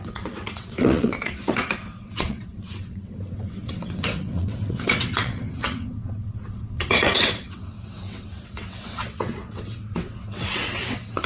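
Wooden jigsaw puzzle pieces being handled, clicking and knocking against the wooden puzzle board and metal cake pans in scattered, irregular taps, one louder knock about a second in and another about seven seconds in.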